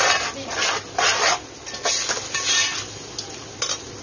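A metal spoon scraping and stirring round an aluminium pot in a string of about six strokes, over the sizzle of onion paste and ground spices frying in oil.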